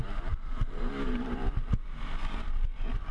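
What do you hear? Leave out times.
Dirt bike engine running and revving up and down while ridden over rough trail, its pitch rising and falling.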